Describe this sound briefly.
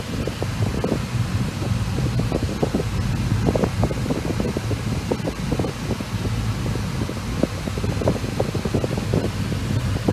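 Steady low drone and rumble of a car driving, heard from inside the cabin, with road and ventilation hiss on top.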